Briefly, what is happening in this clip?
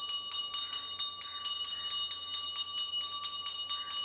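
A ritual hand bell rung continuously with fast, even strokes, its high ringing tone held throughout, as it is during a puja offering of incense.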